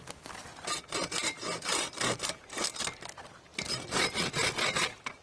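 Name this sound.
hand saw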